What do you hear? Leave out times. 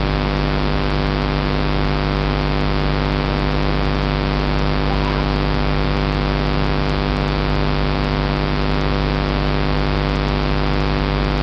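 Steady, faint electrical hum with a light hiss under it, and no other sound.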